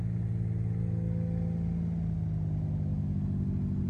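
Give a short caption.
Snowmobile engines running at idle close by.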